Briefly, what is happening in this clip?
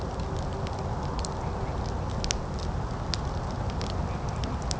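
Fire burning, with frequent sharp crackles and pops over a steady low rush.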